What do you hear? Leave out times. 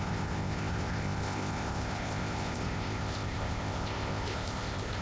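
John Deere compact tractor's diesel engine running steadily as the tractor drives through tall grass towing a rake.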